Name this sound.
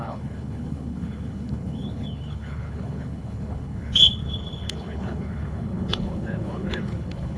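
whistle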